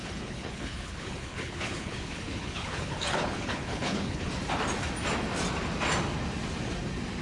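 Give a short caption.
Railroad cars rolling past, the wheels clicking over rail joints in a continuous rumble.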